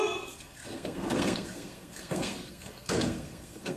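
Several thuds of a person landing on padded gym mats in jujutsu breakfalls, the heaviest about three seconds in. A voice is heard briefly at the start.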